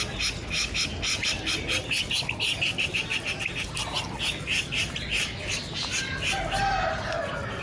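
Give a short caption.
Shamo aseel chicks pecking grain from a plastic feed bowl.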